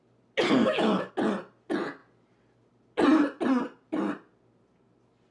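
A girl's harsh barking cough, in two fits of three coughs each. The first cough of the first fit is the longest.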